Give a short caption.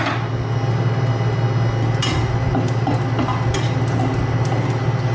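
Plastic spatula scraping and clacking against a stainless steel frying pan as slices of chorizo de Bilbao fry in a little oil, with irregular knocks.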